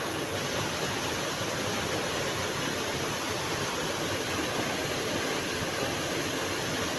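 River water running steadily over rocks, as an even rushing noise.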